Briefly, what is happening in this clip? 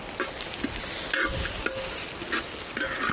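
Long metal spatula stirring chopped onions frying in ghee in a large metal pan, with sharp clinks and knocks of the spatula against the pan's sides at irregular intervals.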